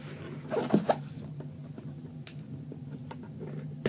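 Cardboard and plastic packaging being pulled and torn open by hand: a short burst of ripping about a second in, then scattered clicks and rustles as the box is worked.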